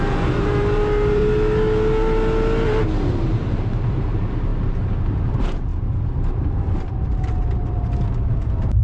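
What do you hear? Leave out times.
The supercharged LS3 V8 of a 2011 Corvette Grand Sport, heard from inside the car: it pulls hard with a steadily rising pitch.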